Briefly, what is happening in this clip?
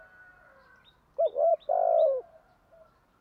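Spotted dove cooing close by.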